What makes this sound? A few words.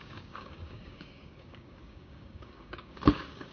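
stones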